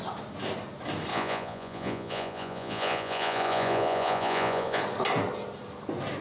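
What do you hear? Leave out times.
Handling noise from working inside the slatted front of a custom PC case frame: a run of light clicks and knocks.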